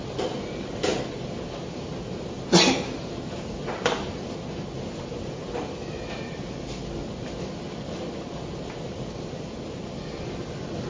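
A few short, sharp clicks and knocks of plastic chess pieces being set down and moved on a vinyl board during play, the loudest about two and a half seconds in, over a steady background hum.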